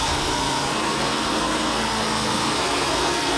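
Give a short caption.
Wood-Mizer portable bandsaw mill running, its band blade cutting lengthwise through a burnt log.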